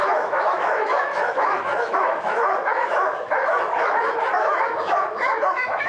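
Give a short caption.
Dogs barking and yipping continuously in a dense, overlapping chorus.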